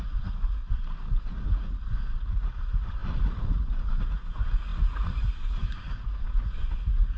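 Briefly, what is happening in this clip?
Wind buffeting the microphone over the rumble and rattle of a mountain bike rolling over a bumpy dirt trail, with many small jolts from rocks and ruts.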